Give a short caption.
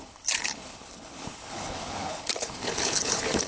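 Plastic fishing tackle box being opened and handled.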